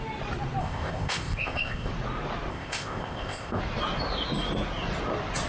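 Footsteps on a forest trail: a few sharp clicks from steps on twigs and stones, the loudest about a second in, with faint bird chirps in the background.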